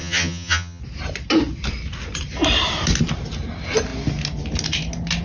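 Scattered light clicks and taps of plastic Beyblade tops and parts being handled, about a dozen irregular ticks spaced unevenly.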